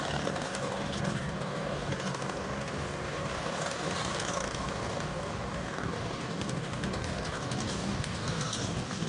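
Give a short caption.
A steady stream of Vespa and Lambretta scooters riding past, many small engines running together, with single scooters rising and falling in pitch as they go by.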